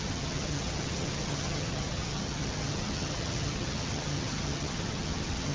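Pailón del Diablo waterfall rushing: a loud, steady, unbroken wash of falling water.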